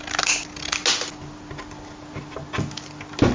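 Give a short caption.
Scissors snipping through a thin white card.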